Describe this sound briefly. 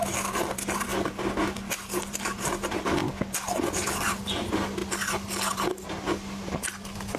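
Close-up crunching and chewing of soft shaved ice, with a spoon scraping and scooping through the ice. A steady low hum runs underneath.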